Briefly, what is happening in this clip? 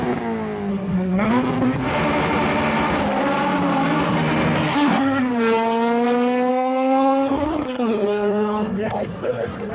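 Modified cars revving hard and spinning their tyres in burnouts and launches, one after another, with tyre squeal.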